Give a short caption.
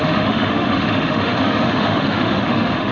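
Yanmar YH850 rice combine harvester running as it cuts and threshes standing rice: its diesel engine and threshing gear make a steady drone.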